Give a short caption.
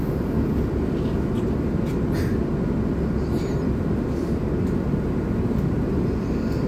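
Steady low drone inside a Volgabus 4298.G4 city bus on the move.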